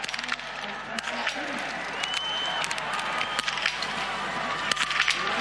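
Biathlon shooting-range ambience: steady crowd noise with a scatter of sharp cracks from small-bore biathlon rifles fired by several athletes at the standing shooting stage, and faint distant voices.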